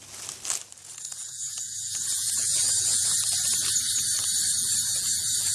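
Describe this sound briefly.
Fishing reel ratcheting with a continuous high buzz.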